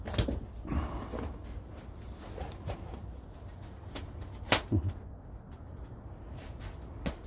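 Wood fire crackling: a few scattered sharp pops, the loudest about four and a half seconds in.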